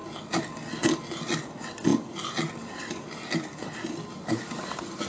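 Wooden spatula stirring red wine with sugar in a glass bowl, scraping and tapping against the glass about twice a second. The stirring stops shortly before the end.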